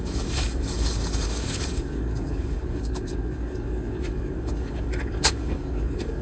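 Disposable plastic gloves crinkling and rustling as food is laid onto a tortilla for about two seconds, then quieter handling with a few small clicks and one sharper click near the end.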